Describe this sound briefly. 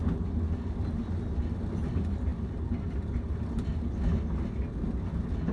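Ravenglass & Eskdale 15-inch-gauge railway carriage running along the line, heard from on board: a steady low rumble of wheels on track with scattered clicks from rail joints.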